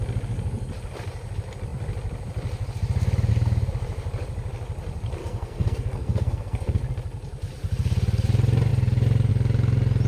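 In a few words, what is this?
motorcycle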